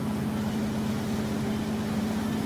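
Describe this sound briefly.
Wake boat's engine running steadily under way, a constant drone that holds one pitch, over a steady rush of churning wake water and wind.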